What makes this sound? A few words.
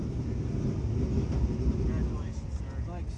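race car engine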